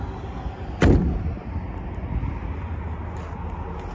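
The hood of a 2022 Lincoln Nautilus slammed shut once, about a second in, a single loud thud over a steady low hum of outdoor background noise.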